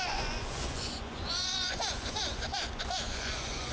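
A baby crying in short, wavering wails and whimpers. One cry trails off at the start and another comes about one and a half seconds in, followed by a few small whimpers.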